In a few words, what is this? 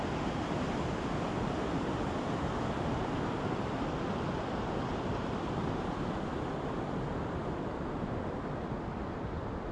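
water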